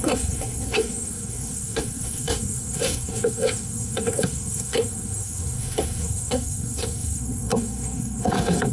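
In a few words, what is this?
wood chopping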